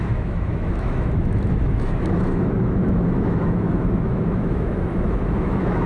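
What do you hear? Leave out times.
A car driving steadily, heard from inside: low engine and tyre noise on the road.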